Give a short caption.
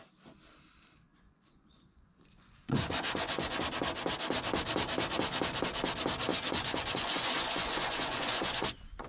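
Hand sanding block with an abrasive disc wet-sanding body filler on a fibreglass car bumper, in quick, even back-and-forth strokes.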